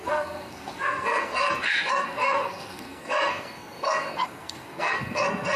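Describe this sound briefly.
A dog barking over and over in short barks, about fifteen in all at uneven spacing, sometimes two close together.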